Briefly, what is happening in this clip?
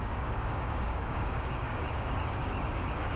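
Car engine and road noise rumbling in a road tunnel.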